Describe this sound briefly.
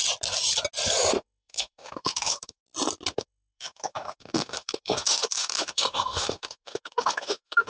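Crisp panipuri shells cracking and crunching as they are poked open and bitten, with close-miked chewing, in a quick irregular run of sharp crackles.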